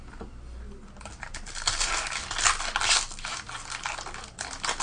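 Foil wrapper of a trading-card pack being torn open and crinkled by hand, a crackling rustle that is loudest from about one and a half to three and a half seconds in, with a few sharp crinkles near the end.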